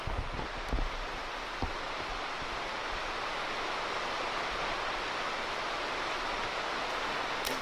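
Steady rushing wind noise on the microphone, buffeting it with a few low thumps early on. Near the end comes a single sharp snap of a bow being shot, followed about half a second later by a faint tick.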